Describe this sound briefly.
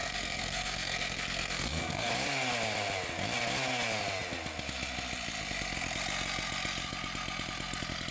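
Husqvarna K760 power cutter's two-stroke engine running steadily.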